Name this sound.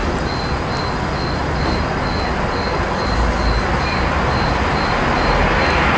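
background noise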